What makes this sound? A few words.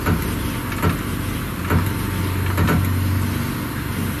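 CNC mill motor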